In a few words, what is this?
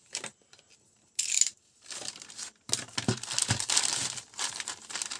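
plastic bag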